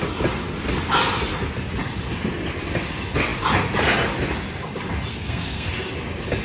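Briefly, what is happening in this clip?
A freight train of covered hopper wagons rolling past, its wheels clacking over rail joints in irregular loud knocks, with a few thin high squeals.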